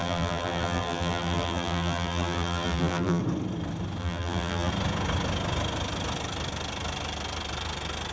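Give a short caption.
Turbocharged diesel engine of an aircraft towing tractor idling steadily, heard close at the open engine compartment.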